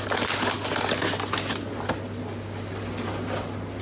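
Plastic bag of sugar being handled and opened, crinkling in quick crackles for about the first two seconds, then dwindling to a few faint ticks.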